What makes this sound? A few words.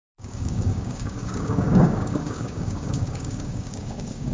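thunderstorm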